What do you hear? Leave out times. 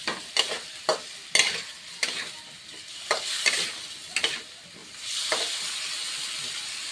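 A pot of Khmer braised fish (kho trey) with eggs simmering and sizzling with a steady hiss.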